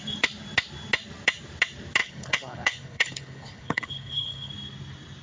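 Hammer blows on steel at the output shaft of a Swaraj Mazda truck gearbox, a steady run of sharp knocks about three a second, as parts are tapped home during reassembly. The blows stop about four seconds in.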